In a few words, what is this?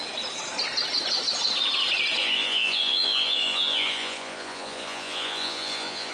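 birds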